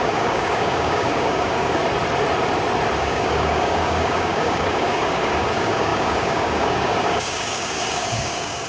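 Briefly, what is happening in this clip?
Electric chainsaw motor running steadily at speed with a high whine.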